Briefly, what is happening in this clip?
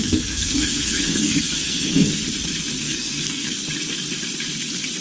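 Milkfish frying in oil in a wok, a steady sizzle with dense crackling.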